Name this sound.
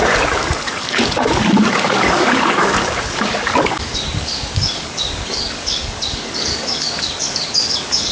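canoe paddle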